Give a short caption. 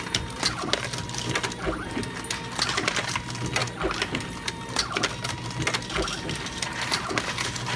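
Motor-driven AmmoBot MK1 automated reloading press loading 9mm Luger cartridges at production speed, close to 1700 rounds an hour. It makes a steady clatter of rapid mechanical clicks and metallic clinks.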